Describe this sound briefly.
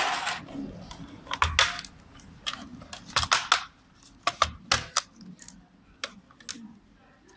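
Irregular sharp plastic clicks and knocks from a DPVR VR headset's plastic frame and head strap being handled and taken apart.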